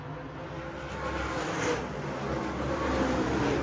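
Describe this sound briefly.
ISMA supermodified race cars, open-wheel oval cars with big-block V8 engines, lapping the track. Their engine noise swells and fades repeatedly as cars come past the grandstand.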